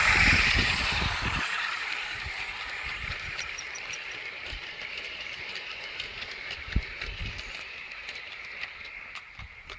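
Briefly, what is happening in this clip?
OO gauge model freight train's hopper wagons rolling past close by on the rails.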